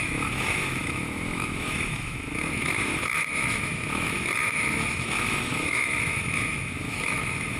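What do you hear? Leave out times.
Several motocross bikes running at the starting gate, waiting for the gate to drop, the nearest bike's engine close to the microphone.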